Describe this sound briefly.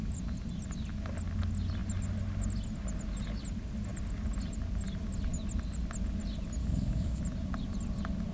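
Blue tit nestlings giving high-pitched begging calls, a dense squeaky twittering that thins out as the brood settles after a feed, over a steady low hum.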